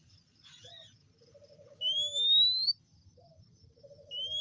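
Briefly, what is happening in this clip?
Male Oriental magpie-robin (kacer) singing.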